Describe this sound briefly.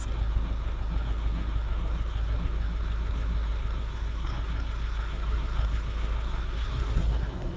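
Road traffic passing close by, motor vehicles' engines and tyres on the road, heard from a bicycle with wind rumbling on the camera's microphone.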